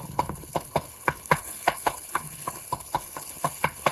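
Wooden spatula knocking against a cast iron skillet, about four quick taps a second, as it chops and stirs scrambled eggs, over a light sizzle of the eggs frying in butter.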